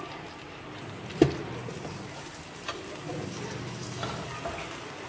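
A wooden utensil scraping and stirring leftover garlic sauce in a still-hot frying pan, with a faint sizzle. A sharp knock about a second in, likely the utensil striking the pan or plate, is followed by a few lighter taps.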